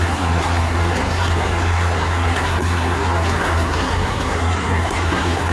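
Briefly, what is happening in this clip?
Heavy diesel earthmoving machine running steadily: a deep constant engine drone with scattered clanks and clicks over it.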